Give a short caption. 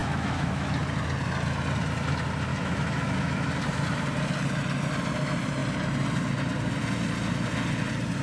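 New Holland TX32 combine harvester running steadily as it harvests, a continuous engine and threshing drone with higher tones that waver slightly up and down.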